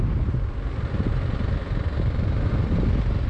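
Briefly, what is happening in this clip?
Heavy wind rush buffeting the microphone of a Kawasaki KLR 650 at road speed, with the bike's single-cylinder engine running steadily underneath.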